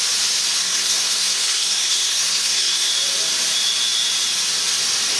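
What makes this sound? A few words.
smoke machine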